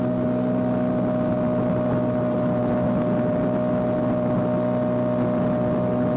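Yamaha 9.9 outboard motor running steadily at constant throttle: a loud, even drone that holds one pitch throughout.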